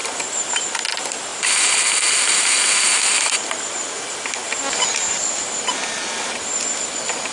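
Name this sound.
camera zoom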